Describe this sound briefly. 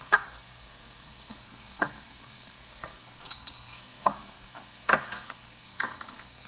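Toy finger BMX clacking and tapping on a wooden desk and ramp as it is ridden by hand: irregular sharp clicks and knocks.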